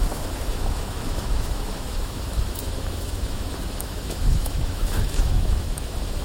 Blätterrauschen. Große Bergstraße. 31.10.2009 - Große Bergstraße/Möbelhaus Moorfleet